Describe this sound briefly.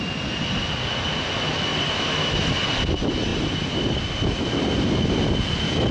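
Boeing 737-300's two CFM56 turbofan engines spooling up to take-off thrust.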